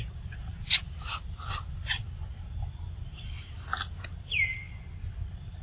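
Macaques eating, with scattered sharp crunching clicks and two short falling squeaky calls about two-thirds of the way through, over a steady low rumble.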